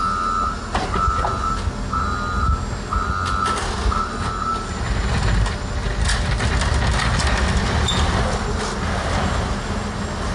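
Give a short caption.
Tucker Sno-Cat backing up.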